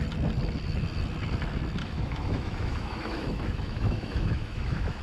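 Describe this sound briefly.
Mountain bike rolling fast down a dirt trail: loud wind buffeting on the bike-mounted camera's microphone over the rumble of knobby tyres on packed dirt, with frequent small knocks and rattles from the bike over bumps.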